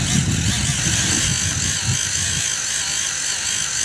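Small electric fuel pump on a gas can running steadily as it pumps gasoline into a model UAV's fuel tanks, with a low rumble during the first couple of seconds.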